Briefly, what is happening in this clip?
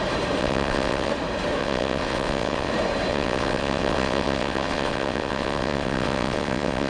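Freight train passing close at speed: a steady loud rumble and rattle of the cars' wheels over the rail joints.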